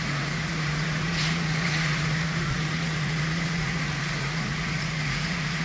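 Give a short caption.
Steady low hum of the cruise ship's machinery, heard from the balcony, with an even hiss of wind and sea.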